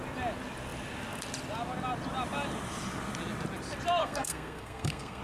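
Spectators chatting in short phrases around a football pitch over an outdoor background, with one loud, sharp knock a little after four and a half seconds in.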